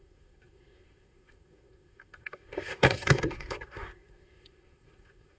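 Hands handling a small plastic FM transmitter: faint clicks, then a loud burst of rustling and clattering about two and a half seconds in that lasts a second and a half.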